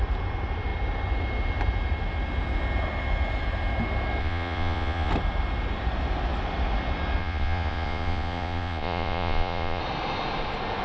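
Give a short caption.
Boeing 717's Rolls-Royce BR715 jet engines running.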